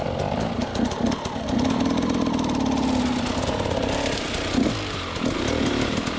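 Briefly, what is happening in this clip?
Dirt bike engine revving up and down off-road, its pitch rising and falling repeatedly with the throttle.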